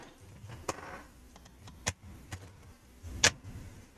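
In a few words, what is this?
laptop case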